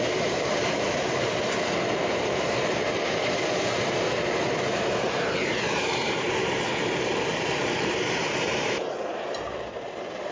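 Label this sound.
sizzling food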